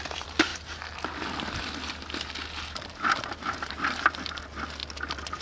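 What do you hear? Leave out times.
Boiled quail eggs tumbling out of a pot into a wicker basket: a busy clatter of small shells knocking together, with water splashing and draining through the weave.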